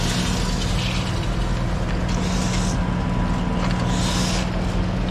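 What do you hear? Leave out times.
High-pressure drain jetter running steadily, its pump motor holding a low hum.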